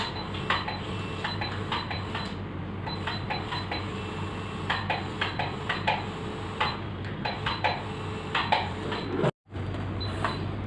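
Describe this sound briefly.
Metal dental surgical instruments clicking and clinking many times in quick, irregular taps over a steady low hum of equipment.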